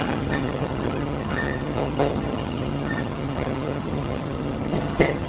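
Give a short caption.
Running sound inside the motor car of a JR 115 series 1000-subseries electric train: a steady rumble of wheels on rail with a few sharp clacks over rail joints.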